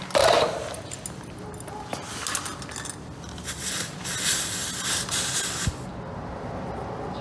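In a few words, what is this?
tyre valve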